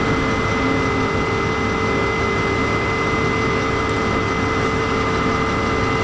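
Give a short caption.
Tracked asphalt paver's diesel engine running steadily.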